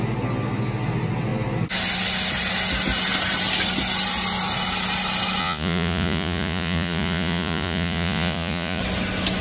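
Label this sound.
shower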